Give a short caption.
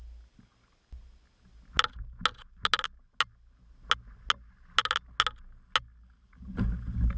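Cast net being hauled up onto a kayak: a run of sharp clacks and knocks as it comes in.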